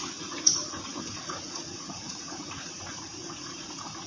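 Besan-battered bread samosa deep-frying in hot oil in a pan: a faint, steady sizzle full of small crackles, with one sharp tick a little under a second in.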